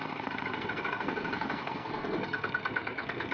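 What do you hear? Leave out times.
Single-cylinder diesel engine of a Kubota ZT140 two-wheel walking tractor running steadily with a rapid, even chug.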